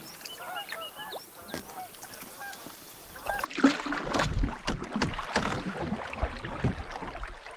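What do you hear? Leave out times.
Many short, repeated bird calls, like a group of waterfowl calling.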